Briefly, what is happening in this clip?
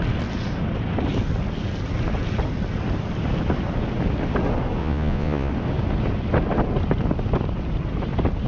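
Wind buffeting the microphone of a handlebar-mounted camera on a moving electric scooter, over a steady low road rumble with scattered knocks from bumps in the road surface.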